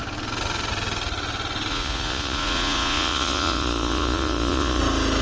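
Motorcycle engine running under way with a fast, pulsing rumble, picking up revs and getting louder a little past halfway through.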